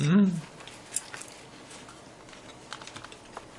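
A woman's short closed-mouth hum, about half a second long, rising then falling in pitch, as she takes a bite of food; after it, faint scattered clicks.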